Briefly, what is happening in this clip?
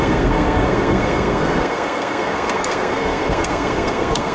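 Steady rush of rain and wind noise heard from inside a vehicle, with a few sharp ticks of drops striking the car.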